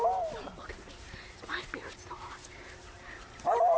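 A dog barking and whining: a short arching call just after the start, then a louder call near the end.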